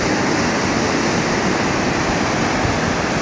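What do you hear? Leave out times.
Surf breaking offshore and washing up a sandy beach: a steady, continuous rush of waves.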